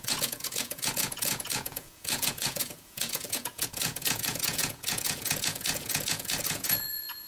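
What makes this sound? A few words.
typewriter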